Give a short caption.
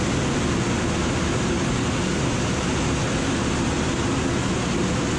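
Steady loud rushing noise inside a glider cockpit on aerotow, air streaming over the canopy with a low rumble beneath. It holds even throughout.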